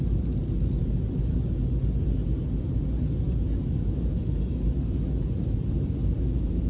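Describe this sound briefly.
Steady low drone of an airliner cabin in flight: jet engine and rushing airflow noise heard from inside.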